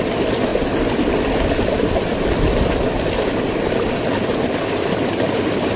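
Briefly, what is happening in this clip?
Mountain stream rushing and splashing down a small cascade between boulders: a steady, unbroken water noise.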